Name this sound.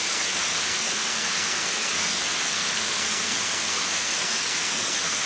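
ambient noise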